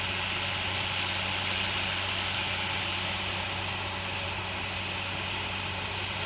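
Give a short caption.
Diesel engine of a tracked excavator running steadily at low speed as the machine creeps down a steep dirt slope, a constant low hum with no sudden knocks or revving.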